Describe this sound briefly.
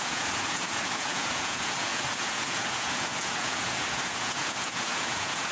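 Heavy rain falling, a steady hiss.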